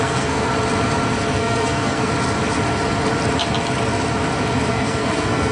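Gas furnace running steadily: an even motor hum with a faint steady whine. Two faint ticks a little past halfway.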